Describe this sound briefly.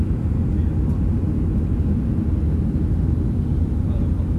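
Jet airliner cabin noise on final approach: a steady low rumble of engines and airflow heard from inside the cabin.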